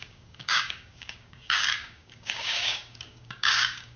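Adhesive tape being pulled off a small hand-held roll and pressed along the edge of a foam letter, in about five short tearing strips.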